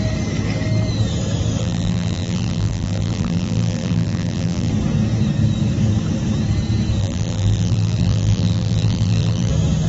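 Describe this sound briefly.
Small electric motors of a radio-controlled crawler crane whining over a low hum, their pitch rising and falling as the hoist and swing work the grab bucket.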